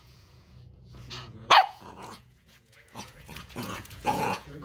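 An 11-week-old Pembroke Welsh Corgi puppy barks in play, giving a few short barks. The loudest comes a little under two seconds in, and a longer, rougher bark comes near the end.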